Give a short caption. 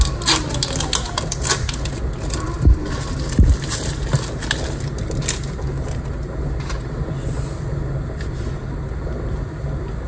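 Kitchen knife slicing fresh mozzarella on a cutting board: a run of sharp clicks and taps.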